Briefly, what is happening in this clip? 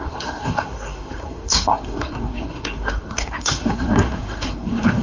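A person chewing a mouthful of pho noodle soup.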